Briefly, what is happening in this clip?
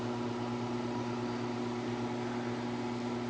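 Steady low electrical hum with an even airy whoosh: a window air conditioner's fan running.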